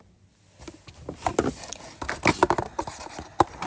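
Packaging being handled: a quick series of light taps, clicks and rustles that starts about a second in, after a near-silent moment.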